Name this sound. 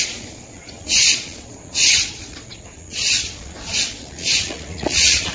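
broom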